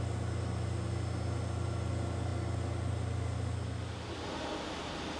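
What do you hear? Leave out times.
Starrag STC 800 five-axis machining center milling an aluminium impeller: steady machine noise.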